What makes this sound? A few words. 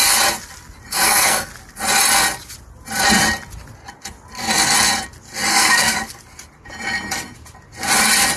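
screwdriver scraping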